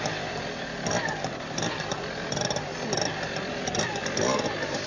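Small trials motorcycle engine running and being blipped unevenly as it is ridden over an obstacle course, with a background of crowd murmur.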